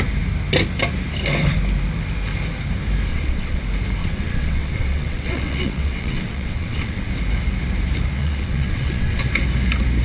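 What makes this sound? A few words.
gear handling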